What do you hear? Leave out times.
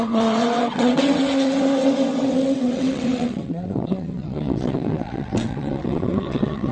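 BMW E30 drift car's engine revving hard.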